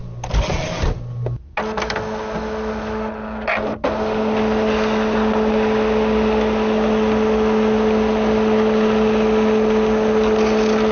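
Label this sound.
keyboard; modem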